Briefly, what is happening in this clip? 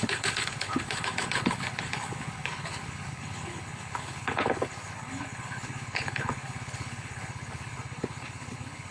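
Perforated metal ladle clinking and knocking against a large iron kadai as samosas are stirred and scooped out of hot oil.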